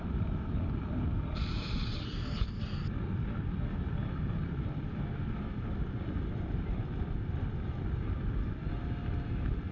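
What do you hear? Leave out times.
O-gauge model trains running on the layout track, a steady close-up rumble of wheels rolling on rail.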